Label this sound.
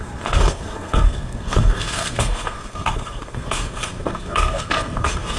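knocks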